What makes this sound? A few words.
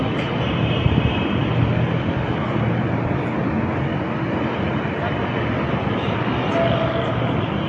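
ambient noise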